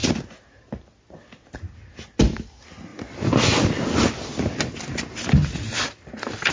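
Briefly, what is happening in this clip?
A sheet of paper being folded by hand on a tabletop: irregular rustling, sliding and crinkling as the folds are made and the creases pressed down, with a few soft thumps.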